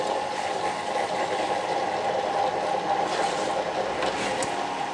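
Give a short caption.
Bench drill press running with a steady motor hum while its bit is fed into a metal plate clamped in a vise, with a few sharp metallic sounds of the bit cutting.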